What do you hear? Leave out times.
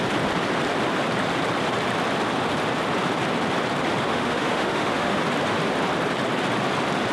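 Stream water rushing steadily over low rock ledges of a small woodland cascade, a loud even rush with no change.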